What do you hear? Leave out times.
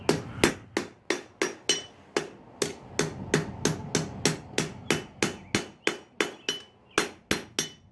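Hand hammer striking a red-hot steel knife blade on an anvil, each blow ringing. A few spaced blows.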